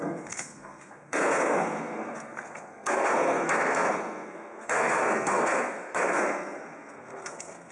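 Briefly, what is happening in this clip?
Pistol shots fired in quick strings during an IPSC practical-shooting stage, about fifteen or more sharp bangs each trailed by a short echo.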